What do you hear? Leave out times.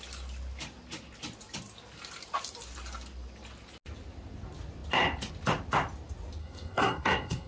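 Irregular knocks and clatter of metal pots and utensils, a dozen or so sharp strikes.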